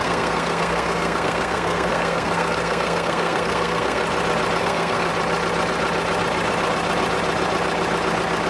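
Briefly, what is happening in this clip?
Engine powering a circular sawmill running steadily at a constant speed, a continuous even hum with no change in load.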